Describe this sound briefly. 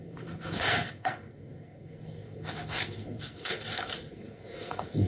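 Kitchen knife slicing rounds off a raw sweet potato held in the hand: a handful of sharp, crisp snaps as the blade cuts through the firm flesh.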